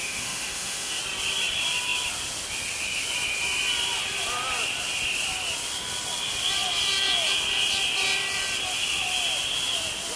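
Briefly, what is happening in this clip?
Rave crowd blowing whistles and shouting: a steady chorus of many high, wavering whistles over faint cheers.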